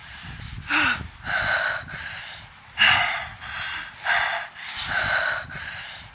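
A teenage boy breathing hard through the mouth in pain, a run of short gasping breaths in and out, roughly one a second, after spraining his ankle.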